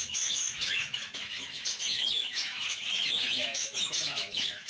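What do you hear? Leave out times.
A colony of budgerigars chattering and chirping, with wings flapping.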